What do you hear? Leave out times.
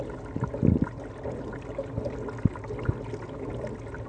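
Reef aquarium water circulation: steady trickling, gurgling water with a faint steady hum underneath. A few dull knocks stand out.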